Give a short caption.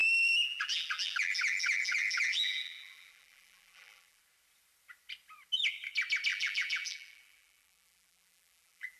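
A bird singing.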